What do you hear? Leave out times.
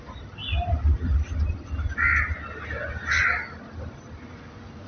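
A crow cawing.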